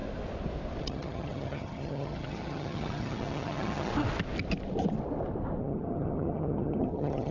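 Ocean water sloshing and rushing around a GoPro held at the surface among small breaking waves, with a few sharp splashes about halfway through. The sound turns muffled and dull for about two seconds after that.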